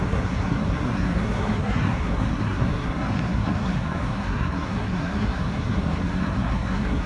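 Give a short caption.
Shinkansen bullet train running at about 300 km/h, heard inside the car: a steady, loud rumble of running noise that holds level throughout.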